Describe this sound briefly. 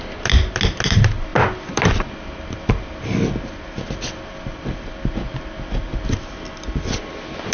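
Hands handling wire leads and clips on a tabletop.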